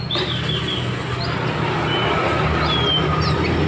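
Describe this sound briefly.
Oriental magpie-robin singing.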